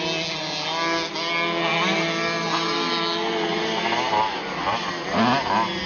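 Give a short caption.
Several tuned 50cc racing mopeds running together, their engines revving up and down at different pitches as they lap the track.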